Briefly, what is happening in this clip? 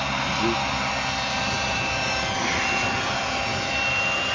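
Radio-controlled model helicopter in flight: a steady high-pitched whine from its motor and rotors that drifts slightly in pitch as it manoeuvres.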